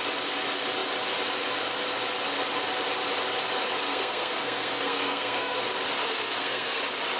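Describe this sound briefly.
K&T milling machine running a 5-inch face mill across the top of a steel railroad rail on a light cut of about 30 thousandths at 2.5 inches a minute. Steady cutting noise with a constant gear whine from the machine.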